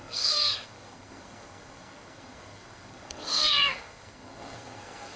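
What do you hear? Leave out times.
Kittens mewing.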